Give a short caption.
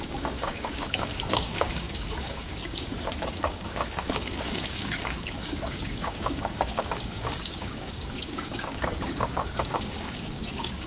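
Water pouring and trickling off a water wheel: a steady rush broken by many small, irregular splashes.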